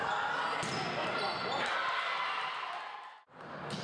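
Volleyball being struck in a gym amid a crowd of voices calling and cheering, with sharp hits about a second in, again near two seconds, and once more near the end. The sound briefly drops out about three and a half seconds in.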